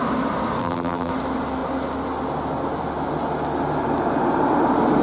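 Passing car traffic on a road. One car drives away over the level crossing, and another car's engine comes up louder near the end as it approaches.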